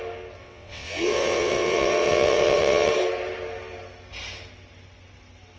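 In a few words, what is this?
steam whistle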